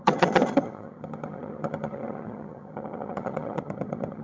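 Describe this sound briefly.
M2 .50 caliber heavy machine gun firing repeated bursts of rapid shots, some short and some longer, with brief pauses between them.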